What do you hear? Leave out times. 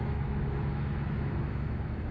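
Steady low outdoor rumble like road traffic.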